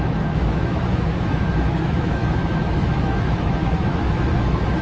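Steady low rumble and hum inside a Yui Rail 1000-series monorail car, with a faint steady high whine.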